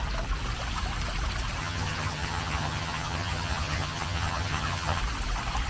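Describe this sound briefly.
Dome-shaped fountain jet splashing steadily as its water falls onto the grated basin, a continuous even rush with a low steady rumble underneath.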